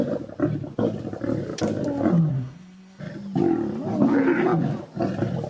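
A pride of lions, lionesses and cubs, growling over a kill as they feed side by side, in overlapping calls that rise and fall in pitch; the growling squabbles are competition for the meat. There is a brief lull about halfway through.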